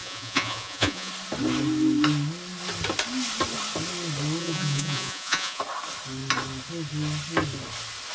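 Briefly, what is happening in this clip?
Buffalo meat frying in a pan and being stirred: a steady sizzle with a spoon clicking and scraping against the pan.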